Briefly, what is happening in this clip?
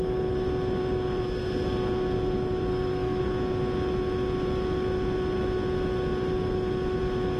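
An RC plane's battery-powered electric motor and propeller, recorded from a camera on the plane.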